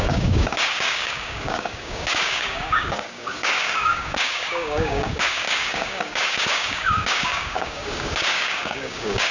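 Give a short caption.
Fireworks going off.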